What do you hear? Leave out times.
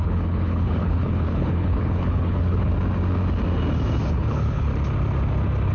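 A road vehicle's engine running under way, with steady road and wind noise.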